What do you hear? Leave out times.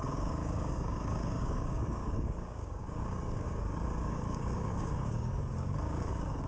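Honda CRF450RL's single-cylinder engine running as the dirt bike climbs a rough, rocky trail, with clatter from the bike over the ground.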